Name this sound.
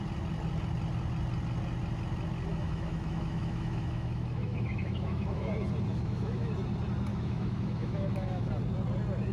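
engine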